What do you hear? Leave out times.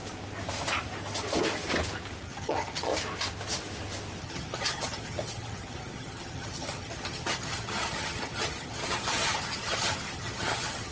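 A puppy's paws and claws clicking and knocking on a laminate floor as it plays with a soft toy, with a few louder knocks.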